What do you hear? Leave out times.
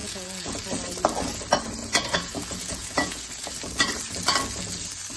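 Sliced onion, garlic, ginger and chilli sizzling in hot oil in a wok, stirred with a metal spatula that scrapes and clinks against the pan.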